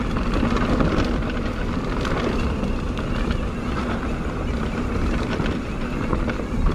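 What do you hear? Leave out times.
Mountain bike rolling along a rocky dirt trail: continuous tyre and wind noise with frequent clicks and rattles from the bike over rough ground.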